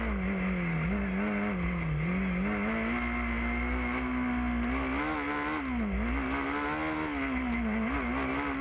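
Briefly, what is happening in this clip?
Formula SAE race car's engine, heard close from the car itself, running hard with its revs rising and falling again and again as the car accelerates out of turns and slows for the next ones.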